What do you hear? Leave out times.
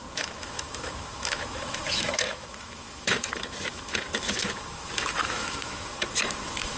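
Shock-corded aluminium poles of a Helinox Sunset camp chair frame snapping together into their sockets and hubs: a string of sharp clicks and light metallic clacks, irregularly spaced, one at a time.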